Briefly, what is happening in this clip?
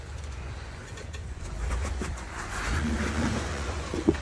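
Jeep Wrangler's engine running at low revs as it crawls over rocks, with scattered knocks and scrapes from the tyres and underside on stone.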